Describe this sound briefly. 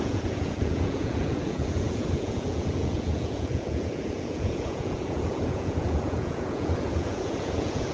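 Ocean surf breaking on a sandy beach, a steady wash of noise, with wind rumbling on the microphone.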